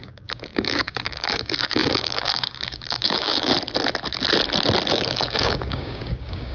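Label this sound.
paper towel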